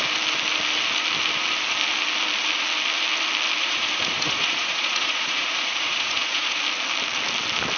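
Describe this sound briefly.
Steady hiss of bicycle tyres rolling on an asphalt road.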